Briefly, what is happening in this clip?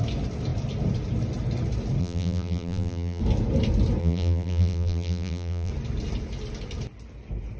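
Heavy rain pouring down steadily in a thunderstorm.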